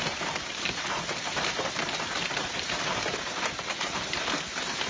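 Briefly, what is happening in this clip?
Heavy hailstorm: hailstones pelting down on open ground in a dense, unbroken clatter.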